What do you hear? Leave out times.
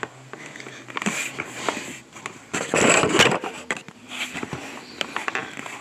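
Handling noise.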